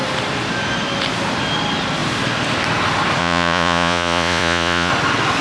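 Steady rushing outdoor noise with a low rumble, even in level throughout, with a few faint short chirps over it.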